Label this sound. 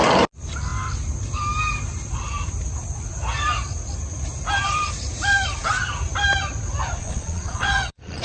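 goose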